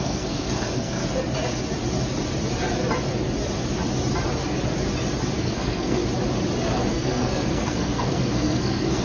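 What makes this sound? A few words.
griddle sizzle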